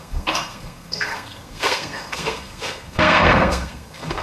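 Kitchen handling noises: a few light knocks and rustles, then one loud clunk a little over three seconds in with a short ringing tail, as a stainless steel cooking pot is fetched.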